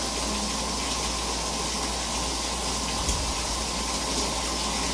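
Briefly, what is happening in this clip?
Haas SL30 CNC lathe running a turning cycle under flood coolant: a steady rush of coolant spray with a faint steady whine from the machine.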